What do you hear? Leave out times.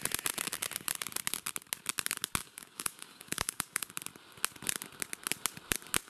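Triple fountain firework spraying sparks.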